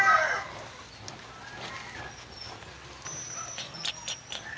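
A rooster crowing, the crow trailing off about half a second in. After it come low background sounds with a few faint clicks toward the end.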